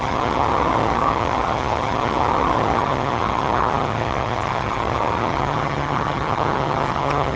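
Steady outdoor rushing background noise, with a low steady hum coming in about halfway through.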